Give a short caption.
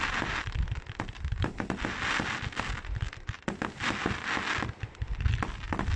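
Fireworks going off in rapid succession.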